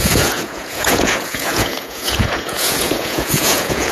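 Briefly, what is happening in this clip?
Footsteps walking through dry stubble and grass, an irregular run of crackling steps and rustling.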